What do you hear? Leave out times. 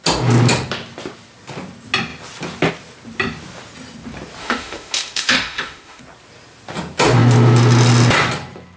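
Irregular metal clanks and knocks of tire bars against the wheel and the tire changer as the stiff bead of a low-profile run-flat tire is forced over the rim.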